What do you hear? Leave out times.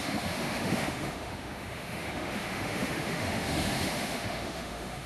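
Wind buffeting the microphone over the steady wash of waves on the shore.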